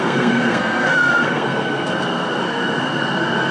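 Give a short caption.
Interior sound of a JR East E233-series electric commuter car: a steady hum and whine from its electrical equipment over a bed of noise.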